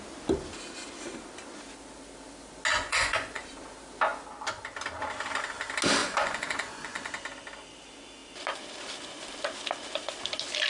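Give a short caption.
Butter sizzling in a small enamel saucepan on a gas burner as it is cooked into brown butter, stirred with a spatula. A few knocks come first.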